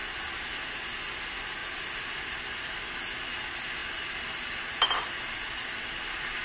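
Steady sizzle of pork and liver frying in a wok as pig's blood is poured in, with a single sharp clink of a ceramic bowl against the wok about five seconds in.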